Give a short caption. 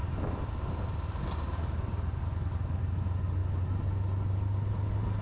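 Honda CB500X motorcycle's parallel-twin engine running steadily.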